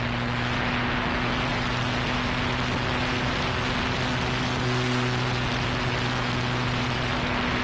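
Small propeller aircraft's engine running at a steady pitch in flight, with a steady rush of wind over the camera.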